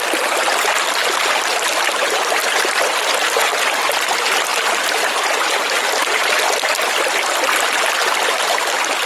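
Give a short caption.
Shallow stream running steadily over rocks and stones, a continuous rush and babble of water.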